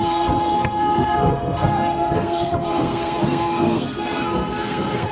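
Bedford truck air horn blowing a long held note, its pitch shifting about a second in and breaking off about three and a half seconds in, over heavy diesel engine and wind noise.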